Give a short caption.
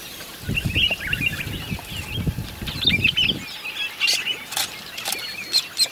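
Wild birds chirping and calling over and over in the African bush, with a few short bursts of high hissing buzz and a low rumble at times.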